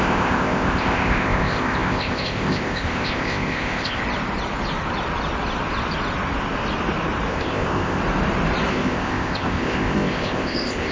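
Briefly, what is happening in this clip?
Steady outdoor background noise: a continuous rumble like distant traffic, with a few faint, brief bird chirps.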